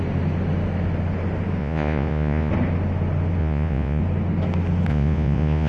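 A vehicle's engine running with a steady low hum over road noise, with a few light knocks about two seconds in and again around four and a half seconds in.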